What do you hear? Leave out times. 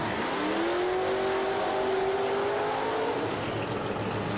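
A motor vehicle's engine running and revving.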